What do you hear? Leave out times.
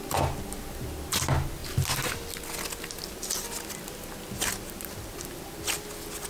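Thick jelly slime being squished, poked and stretched by hand, making irregular wet clicks and pops.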